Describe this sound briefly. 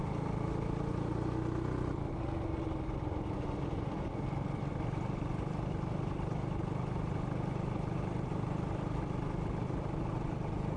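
Trailmaster Hurricane 200X mini bike's single-cylinder four-stroke engine running steadily.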